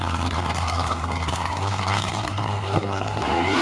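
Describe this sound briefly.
Monster truck engine running loud and rough after a brief silence.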